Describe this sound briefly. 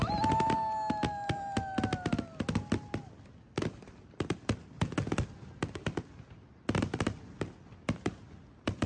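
Aerial fireworks going off in rapid clusters of sharp bangs and crackles, separated by short lulls.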